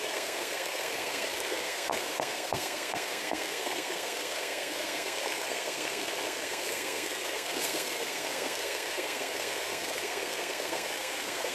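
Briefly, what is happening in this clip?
A shallow river running steadily, a constant rush of water.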